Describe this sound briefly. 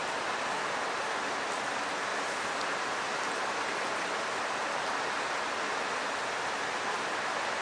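Steady rain falling onto standing water on a paved path: an even hiss with faint pattering of individual drops splashing.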